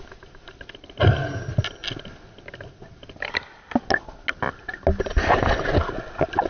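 Muffled underwater handling noise: irregular scraping and rustling with sharp clicks and knocks, coming more often in the second half and loudest near the end.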